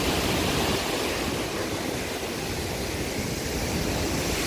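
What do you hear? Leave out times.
Steady rush of flood water pouring through the open spillway gates of a hydropower dam during a flood release, a dense even noise of falling white water.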